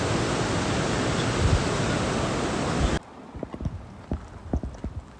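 Loud, steady rush of a mountain river over boulders, which cuts off abruptly about three seconds in. Then come quieter footsteps on a wet car park surface, about two steps a second.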